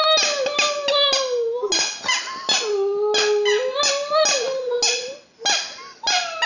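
A small dog whining in long, wavering tones while it chews a plush squeaky toy, the chewing giving sharp clicks and squeaks about three times a second.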